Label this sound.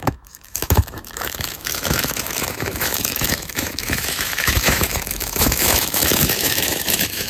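shrink-wrap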